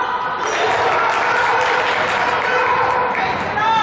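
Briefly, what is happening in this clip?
Basketball bouncing on a hardwood gym floor during play, with voices of players and spectators echoing in a large hall.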